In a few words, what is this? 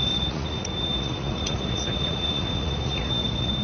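door buzzer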